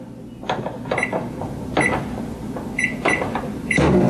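Microwave oven keypad beeping as its buttons are pressed to key in a cook time: about four short, high beeps, each with a light click, a second or so apart.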